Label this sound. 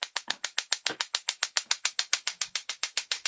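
Tesla coil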